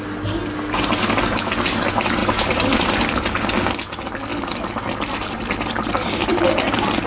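Fish frying in a wok of spiced oil, sizzling and bubbling with a dense crackle that gets louder about half a second in.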